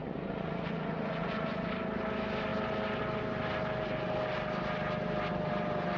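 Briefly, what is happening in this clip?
Boeing 787 jet engines running at high power as the airliner moves along the runway, a steady jet noise that grows slowly louder.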